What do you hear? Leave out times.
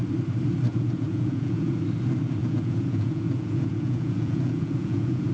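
Steady cabin rumble of a Boeing 777-200 airliner in flight, heard from a seat near the back of the cabin: engine and airflow noise, low and unchanging in level.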